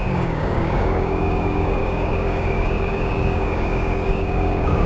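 Suzuki Raider 150 Fi's single-cylinder four-stroke engine running while riding at steady revs. The revs dip briefly about a second in, then pick up again, and shift once more near the end.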